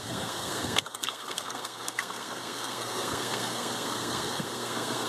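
Steady rushing noise like running water, with a few short knocks about half a second in.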